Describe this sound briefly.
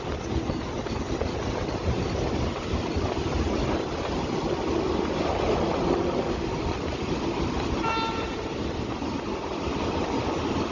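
State Railway of Thailand passenger train running on the rails, heard through an open carriage window: a steady rumble of wheels and rushing air.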